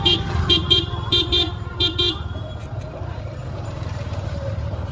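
A motorcycle horn beeps four times in quick double toots (beep-beep) over the first two and a half seconds, above a steady low rumble of engines.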